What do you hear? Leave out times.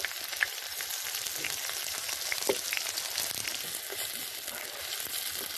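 Sliced onions frying in hot oil in a metal kadai: a steady sizzle, with a few light scrapes and clicks of a steel spatula stirring them against the pan.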